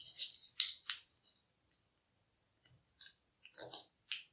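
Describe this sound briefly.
Origami paper crackling and rustling under fingers as a folded model is pushed open and creased flat: a string of short, faint crackles.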